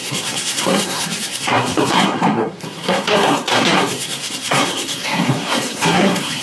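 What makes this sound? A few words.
aerosol spray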